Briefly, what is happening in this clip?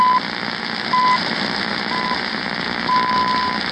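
Shortwave radio reception through steady static hiss.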